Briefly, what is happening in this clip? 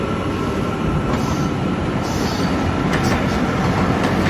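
Metro train running into the station with a steady rumble.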